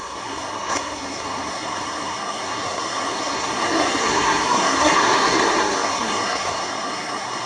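Toshiba RT-2580L radio cassette recorder's speaker hissing with static between stations as the dial is tuned. The hiss swells to its loudest about halfway through, then fades again.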